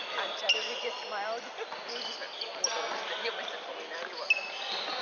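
Sounds of an indoor basketball court during a stoppage: a basketball bouncing on the wooden floor a few times, short sneaker squeaks and background chatter from players and spectators, all echoing in a large sports hall.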